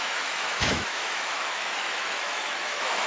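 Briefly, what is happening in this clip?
Wrestling match audio.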